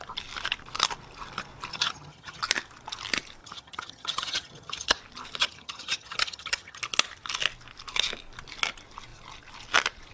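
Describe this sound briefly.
Siberian Husky biting and chewing a raw chicken piece on the bone, crunching it between its teeth in a quick, irregular run of sharp cracks.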